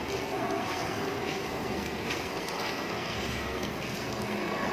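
Fingers mixing rice with hilsa fish curry on a plate: faint wet squishing with small scattered ticks.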